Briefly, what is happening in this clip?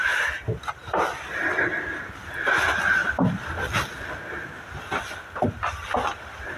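Footsteps, scuffs and creaks of someone walking over a debris-strewn wooden floor, with a run of short, sharp knocks.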